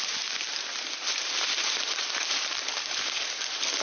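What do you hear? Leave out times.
Mountain bike tyres rolling over dry fallen leaves and twigs: a steady, dense crackle and rustle.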